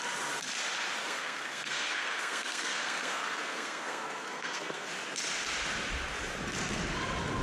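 Ice hockey play on a rink: skate blades scraping the ice, with several sharp clacks of sticks and puck. A low rumble sets in about five and a half seconds in.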